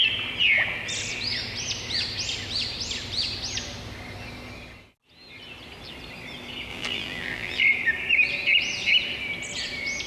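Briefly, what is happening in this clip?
Songbirds singing.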